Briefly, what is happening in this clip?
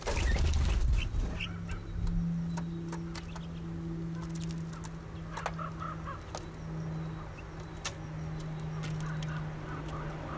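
Eurasian bullfinches at a tray feeder of sunflower seeds.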